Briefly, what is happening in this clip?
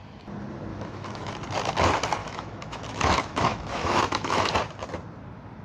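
Clear plastic blister packaging being handled, crinkling and crackling in irregular bursts.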